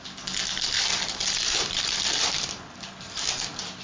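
Foil trading-card pack wrapper being torn open and crinkled by hand, with about two seconds of crackling and then a shorter crinkle near the end as the cards come out.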